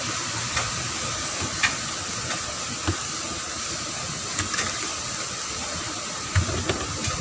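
Light clicks and soft dull bumps of boiled saba bananas being lifted from a steel pot and set down on a woven rattan basket, over a steady faint hiss.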